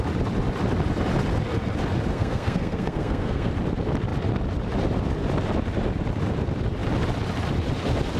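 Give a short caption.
Wind buffeting the microphone over the steady rumble of a wooden roller coaster train running along its track.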